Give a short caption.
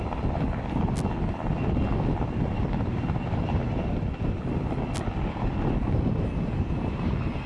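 F-35C's single turbofan jet engine on a carrier landing approach.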